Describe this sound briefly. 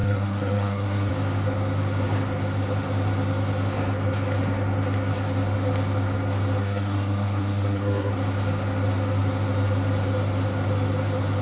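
ED9M AC electric multiple unit running, heard from inside the carriage: a steady low hum with running noise at an even level.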